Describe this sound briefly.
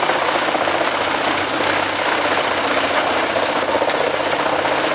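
Large truck-mounted wood chipper chipping brush and branches fed in by a crane grapple: a steady engine note under the continuous noise of wood being shredded by the spiked feed roller and cutters.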